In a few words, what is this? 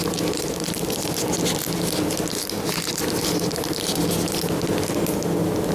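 paper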